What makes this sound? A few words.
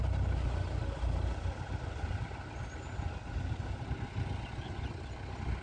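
tractor engine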